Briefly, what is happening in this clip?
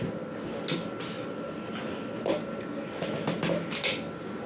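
A dozen or so sharp clicks and snaps at uneven intervals.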